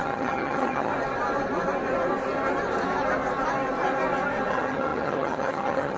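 Many people talking at once: a steady, overlapping crowd chatter with no single voice standing out.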